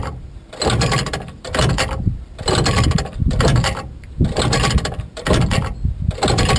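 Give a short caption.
Magnetic Flagman wigwag railroad crossing signal running on 12 volts, its swing arm clacking back and forth in a steady, even rhythm as the magnets pull it from side to side.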